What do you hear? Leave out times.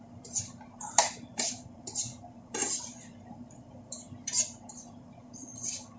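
A metal spoon stirring and scraping fried tofu and pork pieces around a nonstick frying pan: irregular short scrapes, with a few sharp knocks of the spoon against the pan.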